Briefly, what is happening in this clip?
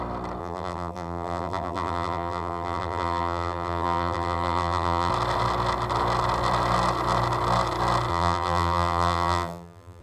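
A small electric motor running with a steady hum and whir, growing a little louder.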